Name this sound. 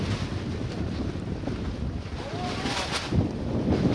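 wind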